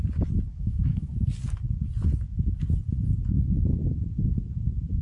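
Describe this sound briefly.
Footsteps crunching and swishing through tall dry grass, irregular crackles over a constant low rumble of wind on the microphone.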